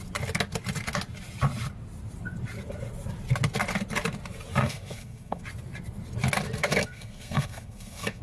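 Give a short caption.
A deck of oracle cards being shuffled by hand: soft, irregular riffling and tapping of the cards, with a few sharper clicks.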